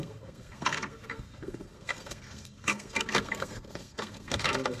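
Handling noise: irregular clicks, taps and rustles, with a sharp knock just after the start.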